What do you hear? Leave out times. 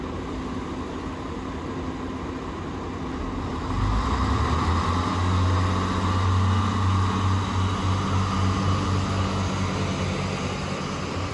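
Renfe Class 592 diesel multiple unit approaching, its noise growing steadily louder.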